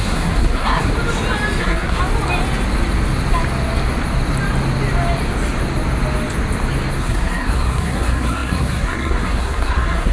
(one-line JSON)
{"title": "淡水區八勢里, New Taipei City - soundwalk", "date": "2014-04-05 18:56:00", "description": "Walking trail behind the MRT station, Footsteps, Traffic Sound\nPlease turn up the volume a little. Binaural recordings, Sony PCM D100+ Soundman OKM II", "latitude": "25.15", "longitude": "121.46", "altitude": "11", "timezone": "Asia/Taipei"}